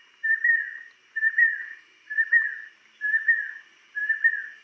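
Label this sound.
kingfisher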